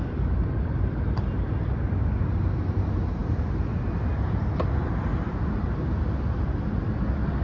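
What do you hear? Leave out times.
Steady low rumble of city traffic and outdoor noise in a parking lot.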